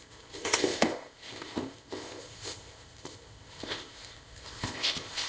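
Hands working at a taped cardboard box: scattered rustling and scraping as packing tape is picked at and pulled, with a sharp snap about a second in. A steady low hum runs underneath.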